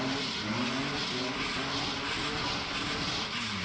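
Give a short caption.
Mini hatchback drifting in tight circles: the engine revs up and down again and again over a loud, continuous hiss of tyres skidding on asphalt.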